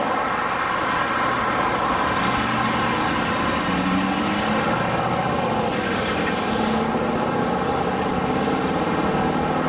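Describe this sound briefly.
Steady road traffic noise: cars and trucks driving past on a busy highway.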